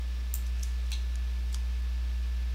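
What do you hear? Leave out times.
Computer mouse clicking, about ten short, sharp clicks at uneven intervals, over a steady low electrical hum.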